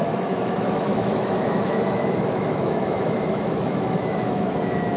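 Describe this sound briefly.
Cessna 208B Caravan's Pratt & Whitney PT6A turboprop engine and propeller running at low taxi power, heard inside the cockpit as a steady drone with a faint turbine whine that shifts slightly in pitch now and then.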